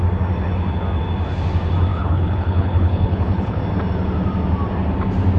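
Steady low rumble and hum of a train approaching from far down the line, growing slightly louder near the end.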